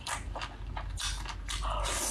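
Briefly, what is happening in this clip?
Close-miked eating sounds of a person biting and chewing cooked seafood.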